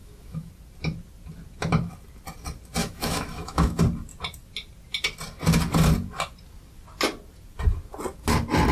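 Utility knife blade scraping and slicing along the seams of a small cardboard box, cutting its seal, in a series of short scratchy strokes. Near the end the cardboard lid is handled as it is pulled open.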